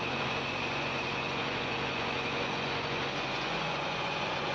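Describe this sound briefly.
ACE 12XW hydra crane's diesel engine running under load as it hoists an overturned truck upright.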